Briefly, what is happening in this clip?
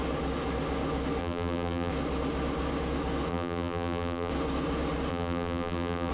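Steady low drone of a tanker's engine and deck machinery, several hums layered together at an even level.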